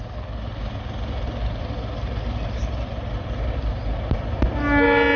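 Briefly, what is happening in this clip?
A low background with a few sharp clicks.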